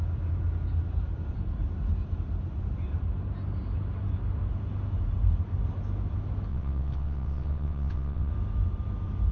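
Steady low rumble of engine and road noise inside a coach's cabin while it travels along a motorway, with a faint steady whine in the background.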